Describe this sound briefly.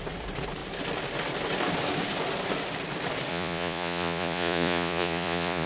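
Pouring rain drumming on a vehicle's roof and windshield, heard from inside the cab as a steady wash of noise.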